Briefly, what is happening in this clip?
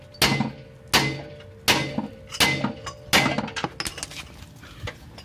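Hammer blows on the front suspension's metal, knocking out a ball joint the owner has found to be worn.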